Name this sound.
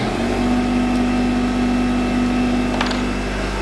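air compressor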